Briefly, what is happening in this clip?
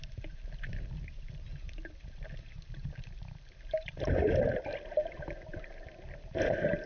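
Muffled underwater water noise picked up through a camera's waterproof housing: a steady low rumble with churning and gurgling.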